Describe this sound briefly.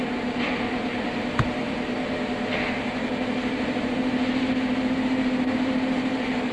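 Steady mechanical hum of factory packing-line machinery.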